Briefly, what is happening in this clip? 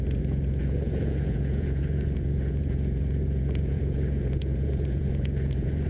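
John Deere Gator 855D's three-cylinder diesel engine running while the vehicle is under way, with tyre and wet-ground noise close to the front-left wheel.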